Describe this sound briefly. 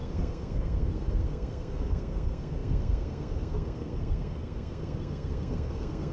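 Wind buffeting the microphone over surf washing against the rock jetty.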